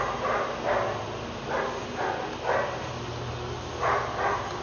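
A dog barking about eight times, in twos and threes, over a steady low hum.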